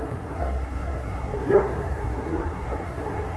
Maintenon, France - Dog barking
A dog is barking because of boredom.